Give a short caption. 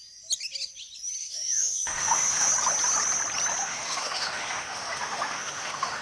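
Birds chirping.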